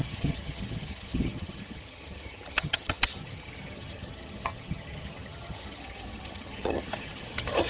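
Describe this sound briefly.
Food frying in a metal pan on a portable gas stove. A few light knocks and clinks come first.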